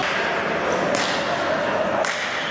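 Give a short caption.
Indoor hockey play in a large, echoing sports hall: repeated sharp clacks of sticks striking the ball and the ball knocking on the floor and side boards, scattered unevenly, with voices calling out.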